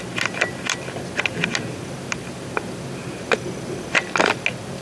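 Irregular sharp clicks, about fifteen, from operating a microfilm reader while the newspaper page scrolls. The loudest come in the first second and again about four seconds in.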